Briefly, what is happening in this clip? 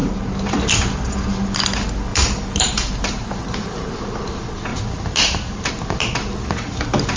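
Small plastic and metal parts of an inline RJ45 Ethernet coupler being handled: irregular sharp clicks and taps, sometimes several in quick succession, over a faint low hum.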